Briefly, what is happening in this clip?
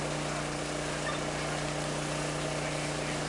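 Steady engine drone with a constant low hum, typical of a fire engine running its pump to supply hose lines. Over it runs an even rushing hiss from the fire and water streams, with a few faint crackles.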